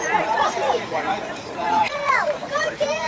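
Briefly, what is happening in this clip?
Women's voices shouting and calling out.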